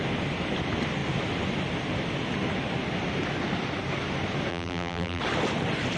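Steady rush of a shallow, rocky river flowing close around the microphone. Right at the end a voice starts a rising call.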